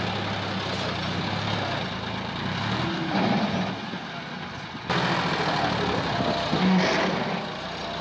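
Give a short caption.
Massey Ferguson 260 tractor's diesel engine working hard as it hauls a heavily loaded trolley through sand, with the load enough to lift the tractor's front wheels. The engine note shifts in pitch.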